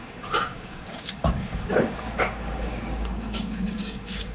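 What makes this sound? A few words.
knife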